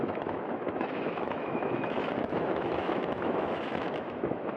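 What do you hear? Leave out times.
Dense, unbroken barrage of fireworks rockets and firecrackers going off all around: constant crackling and popping, cut through by frequent sharper bangs and a few short whistles.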